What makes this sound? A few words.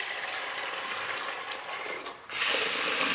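water tap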